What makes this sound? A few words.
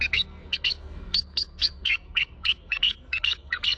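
bird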